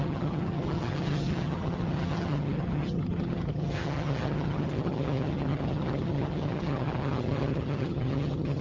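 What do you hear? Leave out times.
Motorcycle engine running loudly, with wind buffeting the microphone.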